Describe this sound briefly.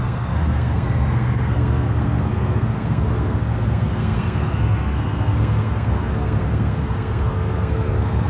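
Small FPV quad's RCInpower 1202.5 6000kV motors and propellers buzzing as it flies, with wind rushing over the onboard microphone.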